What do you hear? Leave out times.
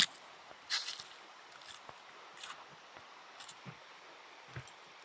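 Footsteps on the wooden planks of a cable suspension footbridge.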